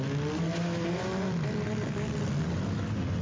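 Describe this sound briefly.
Several compact demolition-derby cars' engines running loud, their pitch rising and falling repeatedly as they rev, over a steady din of engine and tyre noise.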